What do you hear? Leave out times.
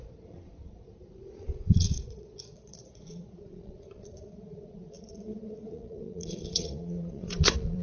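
Fishing rod and spinning reel being handled: scattered small clicks and knocks.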